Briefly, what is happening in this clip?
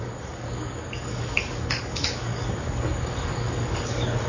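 People eating with chopsticks.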